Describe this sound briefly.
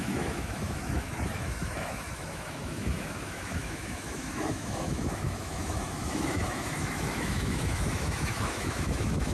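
Car-wash pressure wand spraying water onto a car's body.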